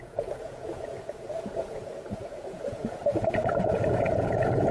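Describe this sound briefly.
Scuba diver's exhaled bubbles from the regulator, heard underwater.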